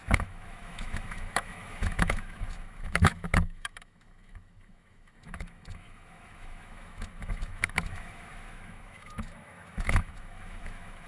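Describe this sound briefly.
Mountain bike descending a rough dirt singletrack at speed, its frame, chain and suspension rattling and clattering over bumps and rocks over a steady low rumble.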